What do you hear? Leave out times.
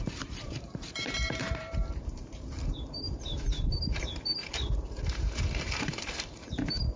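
Dry sticks and twigs snapping and clattering as they are handled and laid into the firebox of an outdoor stone stove, with small birds chirping in short groups now and then.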